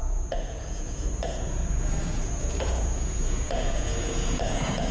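Chalk writing on a blackboard: about six sharp taps as strokes are started, with faint scratching between them.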